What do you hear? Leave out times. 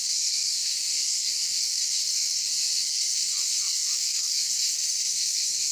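A chorus of cicadas: a steady, high buzz with a fast pulsing texture.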